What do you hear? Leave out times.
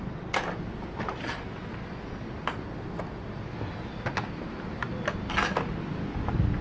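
Scattered clicks and knocks of laptop parts being handled on a workbench: an Asus A43S motherboard and its keyboard top case. A faint steady hum runs underneath.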